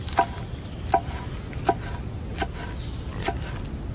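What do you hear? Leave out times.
Kitchen knife slicing green chili peppers on a wooden cutting board.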